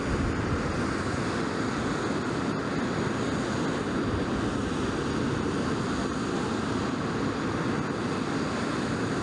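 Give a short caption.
Soko G-2 Galeb's Rolls-Royce Viper turbojet running steadily on the ground: a loud, even jet roar with a faint high turbine whine.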